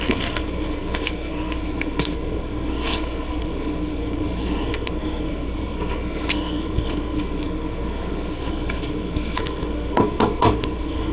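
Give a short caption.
Trading cards being handled by hand: faint rustling and small ticks.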